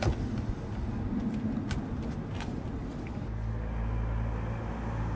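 Scattered light clicks and taps as a wooden cockpit coaming is handled on a skinned kayak, over outdoor background noise. About three seconds in, a steady low mechanical hum starts and holds.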